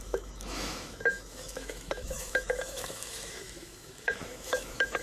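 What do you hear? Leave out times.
A spoon stirring beef and onions in an earthenware Roman-style BB2 cooking jar, knocking against the pot's inside wall.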